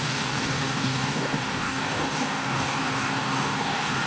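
Rice combine harvester running steadily: a continuous, unchanging engine drone with a hiss of machinery over it.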